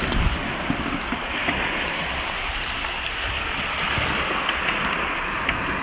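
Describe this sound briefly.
Shallow seawater washing and trickling among shoreline rocks, a steady hiss that swells and ebbs.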